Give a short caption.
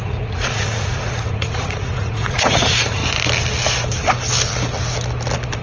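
Pages of an art book being turned and handled: paper rustling and sliding.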